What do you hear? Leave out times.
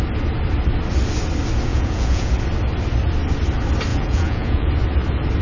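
Cabin running noise of a Max double-deck Shinkansen: a loud, steady low rumble with track and air noise.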